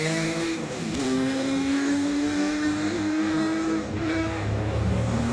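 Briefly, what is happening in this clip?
A stream of vintage sports racing cars with engines over 2.0 litres accelerating hard out of a corner one after another. Each engine's note rises through the revs and drops back at an upshift, the notes of several cars overlapping.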